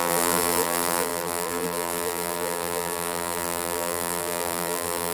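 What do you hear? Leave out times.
Airbrush hissing as it sprays paint onto a plastic model car body, over the steady hum of a small motor.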